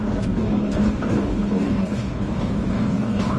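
Passenger train running, heard from inside a carriage: a steady low rumble of wheels and carriage, with a few sharp clicks of the wheels over rail joints.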